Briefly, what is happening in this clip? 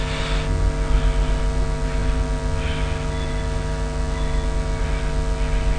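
Steady electrical hum over a low rumble.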